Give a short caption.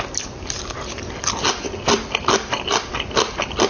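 A person chewing and crunching mouthfuls of Korean food close to the microphone, in quick repeated bites.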